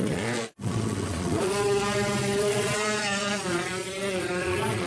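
Drag bike's single-cylinder engine revving in quick blips, cutting out abruptly just under a second in. It is running again from about one and a half seconds in, holding a steady fast idle with slight rises in pitch.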